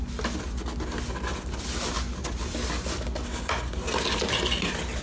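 Cardboard box being handled and opened by hand: scratching and rubbing, with scattered small clicks and two sharper ones near the end, over a low steady hum.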